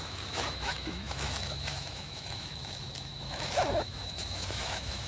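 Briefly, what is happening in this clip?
Plastic zip-top bag crinkling as it is opened and handled.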